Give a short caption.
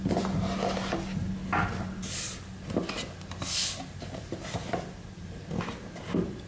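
A cardboard sunglasses box handled and slid out of its card sleeve by hand: a series of short swishing rubs of fingers and card sliding on card, with a few light knocks.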